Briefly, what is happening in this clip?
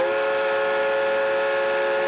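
Multi-note chime steam locomotive whistle.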